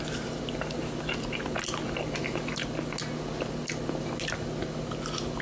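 A bite into a frozen melon Melona ice cream bar right at the start, then chewing and mouth sounds heard as many small scattered clicks.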